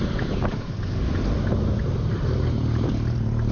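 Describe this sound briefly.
R56 Mini Cooper S's turbocharged 1.6-litre four-cylinder engine, heard from inside the cabin, over road and tyre noise.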